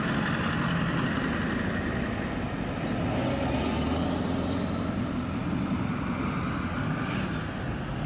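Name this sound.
truck engine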